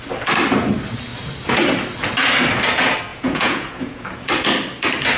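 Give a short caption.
Classroom rustle: textbook pages being flipped and paper rustling, broken by a string of sharp knocks and clatters from wooden desks and chairs.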